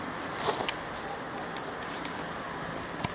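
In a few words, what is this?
cow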